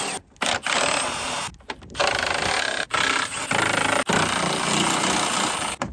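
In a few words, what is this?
impact driver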